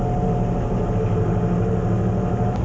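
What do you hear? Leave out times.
Compact tractor engine running steadily, with a whine above it that shifts in pitch.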